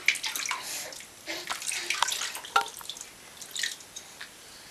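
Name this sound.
bath water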